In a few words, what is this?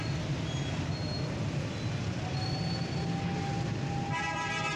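vehicle horn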